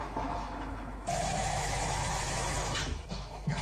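Kitchen tap running for under two seconds, starting and stopping abruptly.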